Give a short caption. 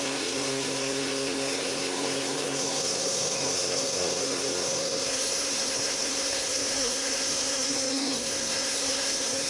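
Portable fire pump's engine running hard while it pumps water out through the hoses.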